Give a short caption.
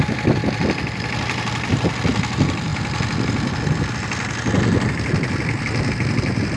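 Single-cylinder diesel engine of a two-wheel power tiller running steadily with a rapid knocking beat while the machine tills a flooded paddy.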